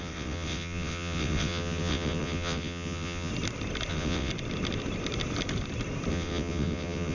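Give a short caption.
Wind noise on an action camera's microphone during a fast mountain-bike descent of a dirt trail, a steady low rumble with constant small knocks and rattles from the tyres and bike over rough ground.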